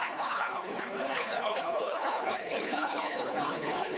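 A classroom full of students chattering, many voices talking over one another at once.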